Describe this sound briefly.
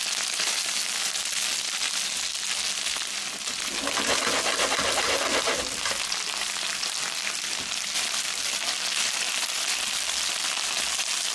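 Thin slices of marinated beef frying in hot oil in a pan.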